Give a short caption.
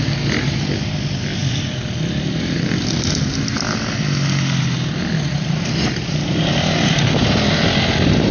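Enduro motorcycle engines running and revving, their pitch rising and falling several times.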